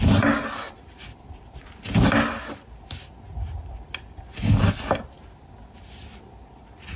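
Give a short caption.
Kitchen knife slicing through an orange on a wooden cutting board.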